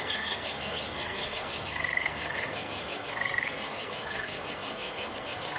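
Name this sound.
frog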